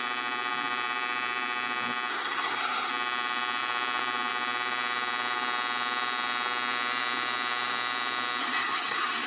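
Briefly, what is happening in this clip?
AC TIG welding arc on thick aluminum buzzing steadily with an even, many-toned hum. On a 3/32 tungsten the arc is stable, keeping the tungsten's point as the puddle wets out.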